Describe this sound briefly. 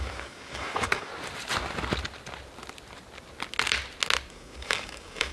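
Dry wood being pried and broken off an old stump by hand, likely fatwood: a run of cracking, splintering snaps with some crunching.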